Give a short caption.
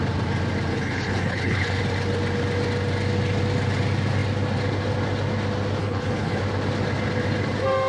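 GE GEU-20 locomotive's 7FDL-12 diesel prime mover running hard under load as the train picks up speed.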